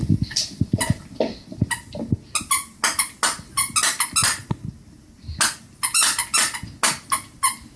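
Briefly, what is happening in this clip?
A dog chewing a plush squeaky bone toy, the squeaker going off in quick runs of short high squeaks with brief pauses between.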